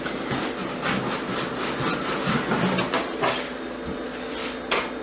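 Lid of a long cardboard box being pulled off: cardboard rubbing and scraping against cardboard, then a few sharp knocks near the end.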